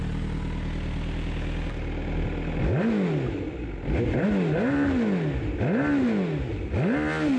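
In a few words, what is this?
motorcycle exhaust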